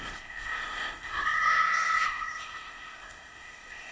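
A girl softball fielder's big cry from first base: one high-pitched yell held for about a second, starting a little over a second in, as the batter shows bunt.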